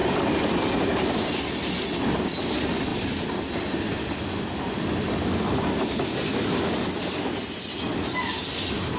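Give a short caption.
Freight train cars rolling past close by, their steel wheels clattering over the rails with spells of high-pitched wheel squeal.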